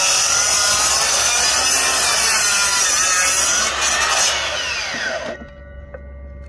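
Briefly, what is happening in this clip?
A Makita cordless sliding miter saw cutting wood.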